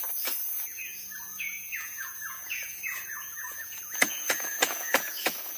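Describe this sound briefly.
A blade chopping into a block of packed earth: a few sharp strikes.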